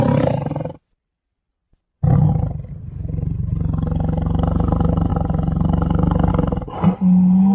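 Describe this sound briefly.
Big cat roaring.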